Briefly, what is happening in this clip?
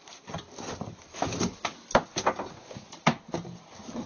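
Cast-iron stove grate being handled and set into a brick firebox: a run of sharp, uneven clanks and knocks with scraping in between.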